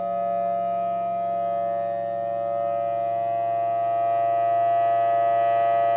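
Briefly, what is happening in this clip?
Outdoor civil-defense tornado siren sounding a steady alert: a chord of several tones held at a constant pitch.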